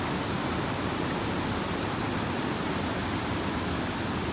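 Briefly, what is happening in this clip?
Steady rushing of flowing river water, an even hiss without change.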